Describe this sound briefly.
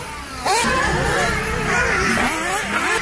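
Nitro 1/8-scale RC buggy engines revving up and down as the cars lap the track.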